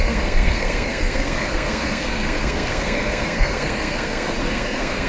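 Steady rushing noise of flowing river water, with an uneven low rumble underneath.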